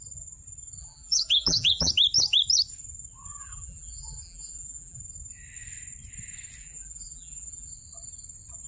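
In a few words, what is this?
tit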